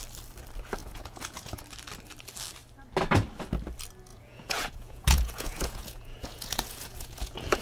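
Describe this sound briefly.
Plastic shrink wrap being torn and crumpled off sealed trading-card boxes.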